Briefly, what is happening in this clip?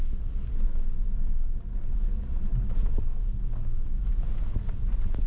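Suzuki Jimny's engine crawling slowly over rough, axle-twisting off-road ruts, heard from inside the cabin: a low steady drone whose pitch rises and falls gently a few times, with scattered knocks and bumps.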